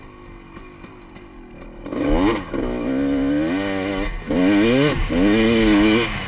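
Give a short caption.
Two-stroke dirt bike engine heard from the rider's helmet camera, revving up and falling back again and again under throttle.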